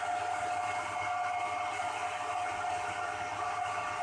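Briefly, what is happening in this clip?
Cooling fans of an ASIC Bitcoin miner running flat out: a steady rushing with a high fan whine held at one pitch.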